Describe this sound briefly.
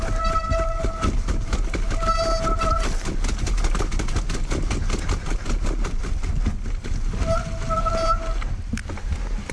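Mountain bike riding down a snowy trail: wind on the microphone and tyres rumbling and rattling over the rough ground.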